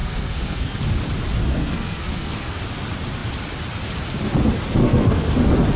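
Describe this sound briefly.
Thunderstorm.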